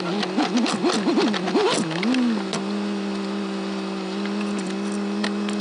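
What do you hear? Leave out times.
Turbocharged Subaru Forester's flat-four engine running steadily at a low crawl, with irregular clicks, knocks and squeaks from the body and roof basket as the car creeps over rocks.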